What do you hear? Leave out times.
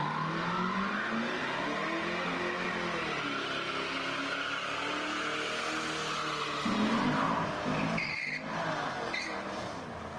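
A car doing a burnout: its engine held at high revs while the tyres squeal and spin on the road.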